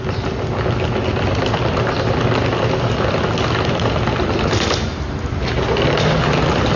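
Gas fire pit burning over lava rocks: a steady low rumble with crackling, and a few sharp clicks about four and a half and six seconds in.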